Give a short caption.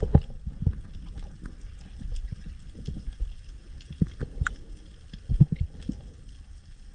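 Muffled underwater sound heard through a camera housing.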